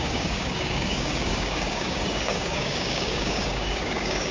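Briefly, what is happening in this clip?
A site vehicle's reversing alarm beeping steadily over the low running of a truck engine.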